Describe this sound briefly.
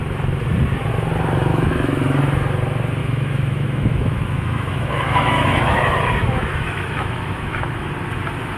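Steady low rumble of motor vehicle noise in the background.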